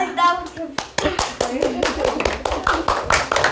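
A laugh, then a small group clapping by hand, the claps separate and uneven rather than a dense roar of applause.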